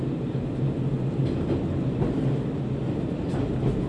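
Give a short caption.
Interior running noise of a KiHa 40 diesel railcar: a steady diesel engine drone with wheel-on-rail rumble and clatter.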